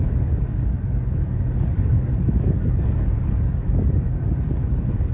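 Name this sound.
car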